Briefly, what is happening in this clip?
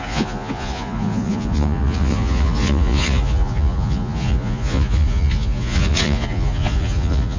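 A hand handling an insulated delivery bag and the crumpled fabric or packaging in it.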